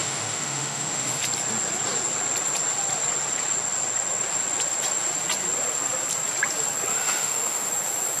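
An insect droning steadily on one constant high-pitched tone, over faint outdoor background noise with a few soft clicks.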